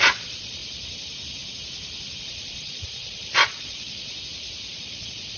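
Two short, sharp hissing alarm snorts from a goat-antelope, about three seconds apart: a warning call. A steady high hiss runs underneath.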